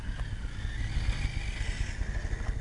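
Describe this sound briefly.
Electric RC pan car (BoLink Sport chassis) whining in spells as it accelerates and slows across asphalt.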